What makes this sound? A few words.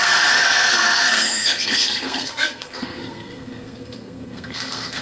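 water tap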